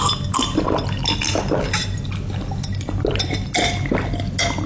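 A man drinking from a glass bottle: liquid glugging in the bottle and gulps as he swallows, in a string of short, irregular sounds.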